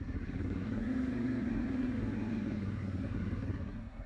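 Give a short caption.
Yamaha Ténéré 700's parallel-twin engine running at low revs as the bike rolls slowly over rough dirt ground.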